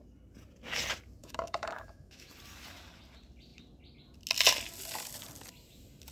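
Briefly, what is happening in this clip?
Dry soil and a paper cup being handled: irregular rustling, crunching and scraping noises coming in bursts.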